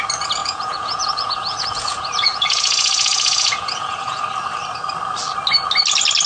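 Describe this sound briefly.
Marsh wren singing.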